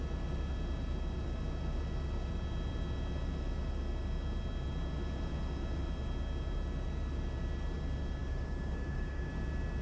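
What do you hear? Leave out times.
Helicopter running steadily in flight, heard from on board: a constant low rumble with several steady high whining tones over it.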